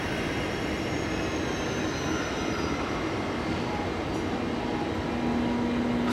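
Steady rumbling noise of a station platform beside a Deutsche Bahn ICE train. About five and a half seconds in, a steady low hum sets in, and a short hiss follows about a second later.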